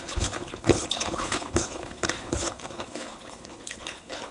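Close-miked eating sounds of rice and beef sambal eaten by hand: short wet clicks and smacks of fingers working the rice and of mouths chewing, thickest in the first few seconds and sparser toward the end.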